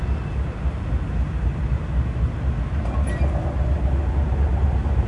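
Low, steady rumble of a train approaching out of sight, with a few faint high squeaks about two and a half seconds in.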